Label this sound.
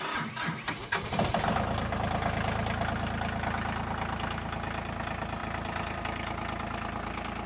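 tractor engine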